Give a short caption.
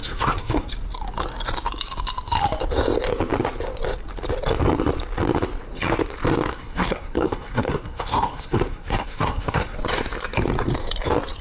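Thin ice being bitten and chewed: a rapid run of sharp cracks and crunches as the thin sheets snap between the teeth.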